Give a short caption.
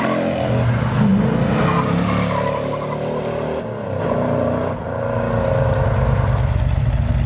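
Car engine revving, its pitch rising and falling, with tire squeal.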